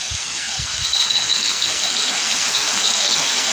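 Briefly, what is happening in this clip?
Night-time riverbank ambience: a steady hiss that slowly grows louder.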